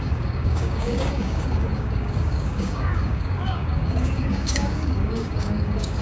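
Steady low rumble of outdoor background noise, with a few faint chirps about three to four seconds in and an occasional light click.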